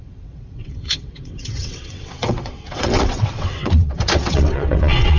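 A bunch of keys jangling and clicking as the key is handled and put into the ignition, then, about four and a half seconds in, a van's engine starts and settles into a steady low running sound.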